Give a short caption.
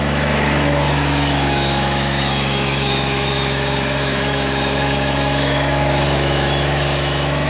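Diesel engine of a Toro Greensmaster 3250-D ride-on greens mower running at a steady speed.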